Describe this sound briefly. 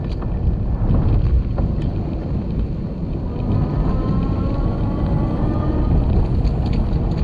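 Steady low rumble of wind and rolling noise on the microphone of an action camera travelling along a paved trail, with scattered light clicks.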